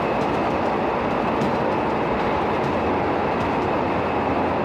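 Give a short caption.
São Paulo Metrô fleet L subway train running between stations: a loud, steady rumble of wheels on track with a faint steady whine.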